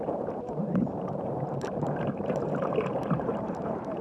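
Choppy sea water sloshing and splashing against the hull of a Jackson Cuda 14 sit-on-top kayak in rough water, with scattered small slaps and one sharp knock about a second in.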